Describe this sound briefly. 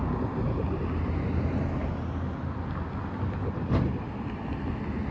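Road traffic: a pickup truck drives past.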